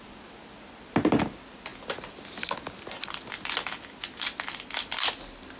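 Close handling noise: a rustle about a second in, then a run of short clicks and rustles, the loudest just before the end.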